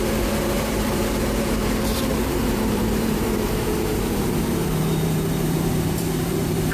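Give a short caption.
A heavy engine running steadily under load.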